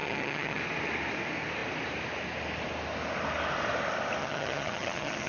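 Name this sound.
stream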